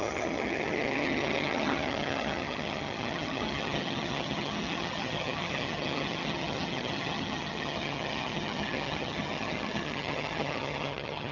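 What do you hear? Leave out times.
Freight train of double-deck car-carrier wagons running past close by: a loud, dense rumble of steel wheels on the rails.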